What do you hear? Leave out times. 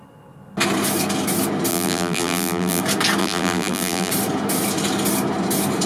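Aerosol spray-paint can spraying gold paint onto small model-car wheels.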